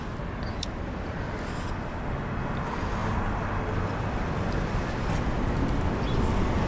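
Road traffic noise from passing cars, an even rush that slowly grows louder, with one sharp click about half a second in.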